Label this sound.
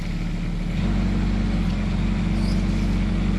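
mini excavator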